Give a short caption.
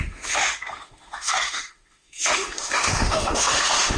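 Bamboo polo fish traps plunged again and again into shallow water, with people wading.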